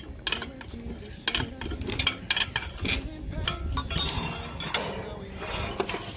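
Metal clinks and taps as a satellite dish's steel LNB mounting plate and feed-arm rod are handled and fitted together. The loudest is a bright, ringing clink about four seconds in.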